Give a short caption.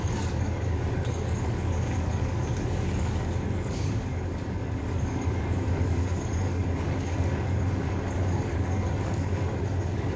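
Cabin noise of an Ikarus 280 articulated bus under way: a steady low engine drone with road and running noise.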